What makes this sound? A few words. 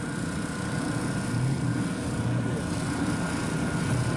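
car engine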